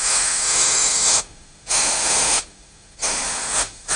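Aerosol can of spray adhesive hissing as it sprays onto headliner fabric: a long spray, then shorter bursts with brief breaks between them.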